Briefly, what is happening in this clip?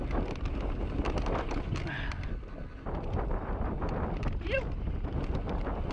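Mountain bike riding over rough rock and dirt singletrack, heard from a chest-mounted camera. Wind buffets the microphone over the rattle and clatter of the bike and tyres on rock.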